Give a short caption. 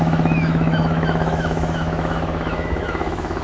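Bristow coastguard helicopter flying at a distance.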